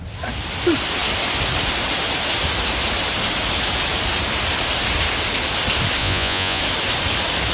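Heavy rain downpour, water streaming off a roof edge and splashing onto wet paving in a dense, steady hiss that swells up within the first second.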